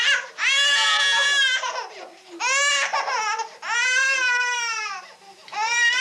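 Infant crying in a series of about four high-pitched wails, each about a second long, with short breaths between them.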